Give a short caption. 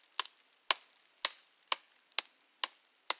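Old Hickory butcher knife's 7-inch high-carbon steel blade chopping into a hand-held stick to notch it.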